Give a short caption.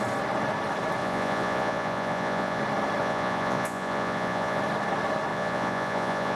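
Metal lathe running at a steady speed, its drive giving a whine of several constant tones, while a carbide-insert tool turns a small piece of brass stock.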